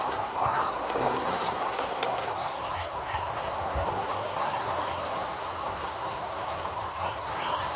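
A large herd of guinea pigs eating chopped vegetables: a steady patter of many small chewing crunches and rustles, with scattered short, high rising chirps.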